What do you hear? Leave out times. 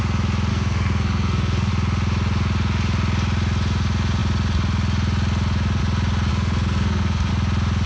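A boom lift's engine running steadily at constant speed.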